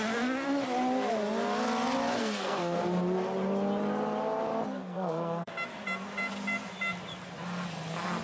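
Rally car engine revving hard as it accelerates away through the gears, its pitch climbing and dropping at each shift. About halfway through the sound cuts out for an instant. Another car's engine follows, lower, with a quick run of short high beeps.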